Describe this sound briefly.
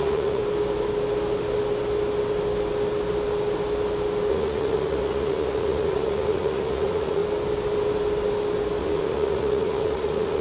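A steady hum: one unbroken mid-pitched tone, with a fainter higher one, over a light even hiss.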